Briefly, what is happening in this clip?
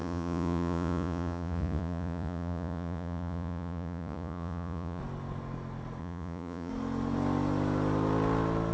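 Aprilia Tuono 660's parallel-twin engine heard from the rider's seat on the move: it revs up, drops in pitch at each gear change.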